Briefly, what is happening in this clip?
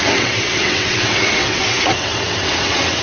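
About a dozen short, sharp wooden knocks and taps, some in quick pairs, over a steady hiss.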